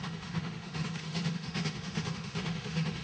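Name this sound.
steam train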